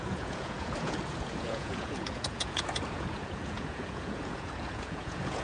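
Steady wash of small waves lapping against a concrete seawall, with a short run of sharp clicks about two seconds in.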